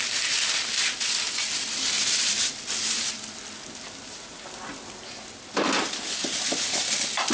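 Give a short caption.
Potato and onion slices sizzling in a frying pan while being stirred with long wooden cooking chopsticks.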